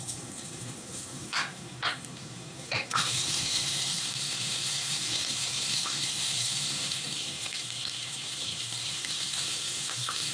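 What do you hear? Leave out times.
Food sizzling in an iron frying pan as yakisoba is cooked.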